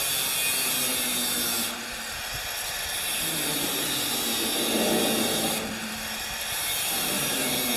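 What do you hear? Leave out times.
A Milwaukee angle grinder grinding steel sheet metal on a car body, its motor whining steadily.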